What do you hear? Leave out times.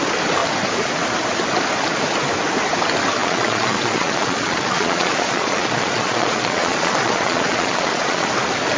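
Shallow freshwater creek flowing and rippling over rocks, a steady rushing and gurgling of water.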